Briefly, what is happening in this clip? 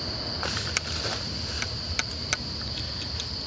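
Steady high-pitched chorus of crickets on a summer night.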